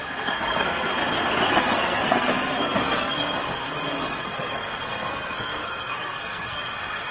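Vintage electric tram rolling past at close range on ballasted track, its wheels rumbling on the rails. The sound swells about one to two seconds in and then eases off as the tram moves away.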